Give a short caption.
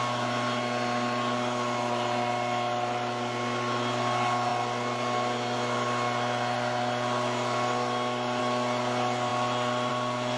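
Handheld leaf blower running steadily, blasting loose snow off a car.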